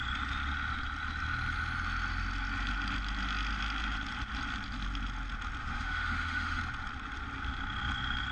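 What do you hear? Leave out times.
Radio-controlled car driving on pavement, heard from a camera mounted on the car: steady rumble from the tyres and wind, with a motor whine that rises in pitch several times as the car speeds up.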